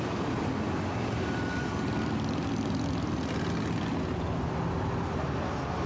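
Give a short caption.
Many motorcycles riding past in a continuous convoy on a dual carriageway, their engines and exhausts overlapping in a steady, unbroken drone with several engine notes rising and falling.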